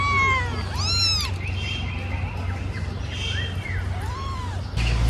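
Kittens meowing: a run of about five short, high-pitched calls that rise and fall in pitch, the loudest about a second in, over a steady low background hum.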